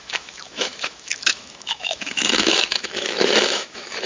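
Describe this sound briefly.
Close-miked crunching and chewing of Lay's stackable potato-and-yam chips, in several bouts of rapid crunches with short lulls between.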